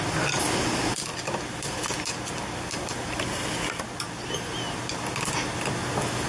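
Irregular small metallic clicks and taps of a screwdriver working the set screws on the rotary hook of a Consew 206RB walking-foot sewing machine, loosening them so the hook can be turned for timing.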